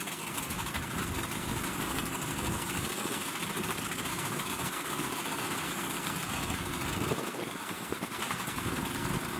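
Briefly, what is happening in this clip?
A small engine running steadily while dry marsh grass and reeds burn.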